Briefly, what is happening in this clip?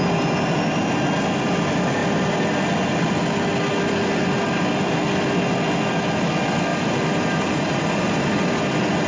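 CNC wood router's spindle running and carving a groove in a wooden door panel: a steady whine with several held tones over a constant rushing noise of the bit in the wood.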